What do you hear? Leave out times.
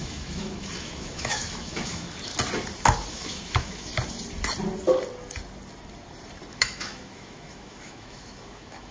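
Metal spoon stirring a thick mashed tofu-and-potato mixture in a stainless steel bowl.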